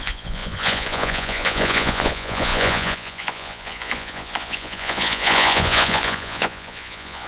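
Dry branches and twigs snapping and crackling as they are broken and pulled by hand through brush, with leaves and litter rustling. The crackling comes in two busy spells, early on and again about five and a half seconds in.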